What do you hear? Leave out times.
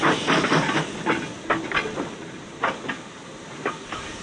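Small saddle-tank steam locomotive moving slowly with a short rake of wagons while shunting, steam hissing.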